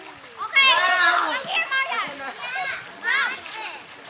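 Children's high-pitched shouts and calls, three or four in quick succession, over water splashing in a swimming pool.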